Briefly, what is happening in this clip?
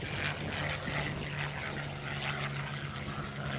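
Spitfires' V12 piston engines running at take-off power as the fighters take off and climb away: a steady deep drone with propeller noise.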